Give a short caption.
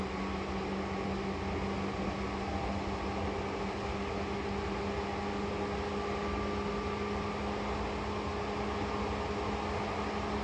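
Seibu 2000 series electric train running, heard from inside the car above the underfloor line breaker: steady low rumble with a constant electrical hum.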